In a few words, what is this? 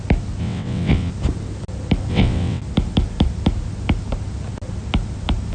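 stylus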